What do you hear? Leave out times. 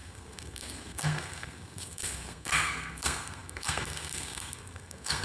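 Hands squeezing and stretching black-tinted clear slime, making irregular sticky crackles and pops.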